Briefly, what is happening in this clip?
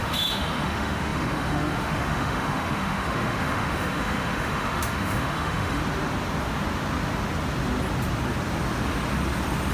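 Steady road traffic noise from a busy multi-lane city road: engines and tyres of passing cars and buses.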